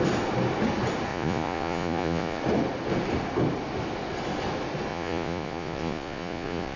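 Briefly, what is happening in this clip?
London Underground train running through a station platform: a steady rumble of wheels on rail with clatter and knocks.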